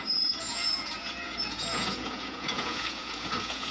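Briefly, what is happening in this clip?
Volvo EC210 tracked excavator working: a steady, loud diesel engine and hydraulic noise.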